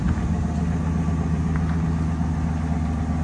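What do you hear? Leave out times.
A vehicle engine running steadily with a low, even hum.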